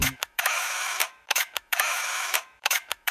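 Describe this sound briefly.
Camera shutter clicks.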